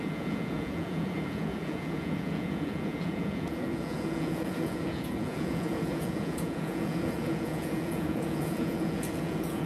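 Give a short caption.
CNC vertical lathe turning a steel ring: steady machine noise of the insert cutting, with a rapid clatter of steel chips.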